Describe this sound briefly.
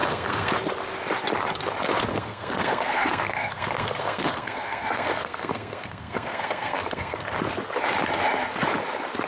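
Footsteps of a person walking at a steady pace on a dry, sandy dirt track, each step a short crunch on the grit.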